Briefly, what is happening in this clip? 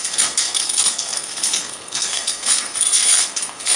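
Steel chains of heavy vintage prisoner shackles, handcuffs linked by a long chain to leg irons, clinking and jingling as the wearer moves and walks.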